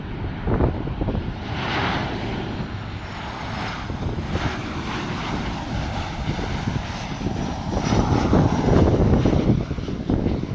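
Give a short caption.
Boeing 737-700's CFM56-7B turbofan engines on final approach passing low overhead.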